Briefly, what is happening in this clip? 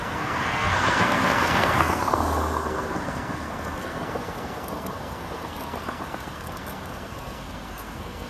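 Outdoor traffic noise, steady.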